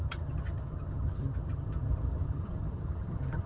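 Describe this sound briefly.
1952 Willys Wagon under way, its engine and drivetrain running steadily.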